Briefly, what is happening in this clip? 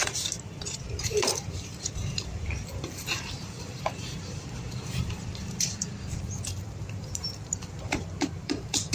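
Compost scooped by hand and packed into a cut plastic water bottle: scattered crackles and taps of soil, dry bits and plastic.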